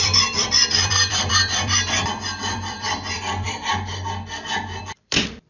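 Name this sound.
hand sanding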